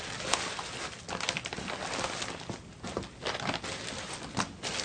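Clear plastic bags crinkling and rustling as bagged pouches are handled and shifted about, with irregular sharp crackles.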